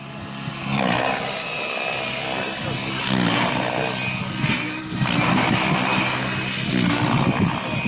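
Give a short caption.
Henseleit TDR radio-controlled 3D helicopter in flight: a steady motor and rotor whine, with the rotor blades' whoosh swelling and fading as it manoeuvres.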